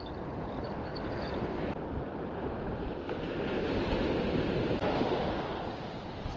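Ocean surf breaking and washing up the beach, with wind buffeting the microphone. A short bump near the end.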